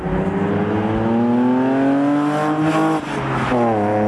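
Car engine accelerating hard. Its pitch rises steadily for about three seconds, drops briefly at a gear change, then climbs again and holds.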